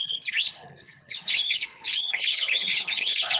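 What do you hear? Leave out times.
Bar-winged prinia (ciblek) singing hard: a dense, rapid stream of high, sharp chirps and quick hooked notes, broken only by short pauses.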